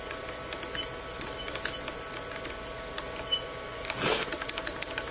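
Light, irregular mechanical clicking and ticking as a brake rotor is turned on a rotary table under a dial test indicator to check its runout, over a steady machine hum. A brief rushing noise comes about four seconds in, and the clicks come faster after it.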